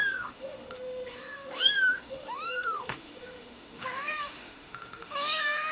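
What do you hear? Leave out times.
Kittens meowing over and over.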